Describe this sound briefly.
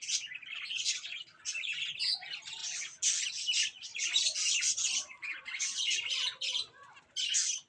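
A flock of zebra finches calling in a dense, continuous chatter of short, high calls.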